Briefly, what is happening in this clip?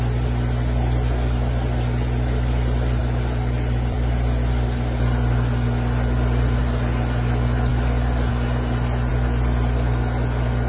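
Aquarium pump running: a steady low hum over an even hiss of moving water.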